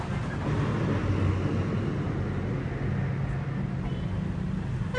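Steady street traffic noise with a low engine rumble, and a vehicle horn honking near the end.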